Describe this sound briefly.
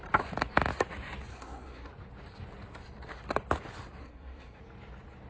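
Paper pages of a picture book rustling under a hand.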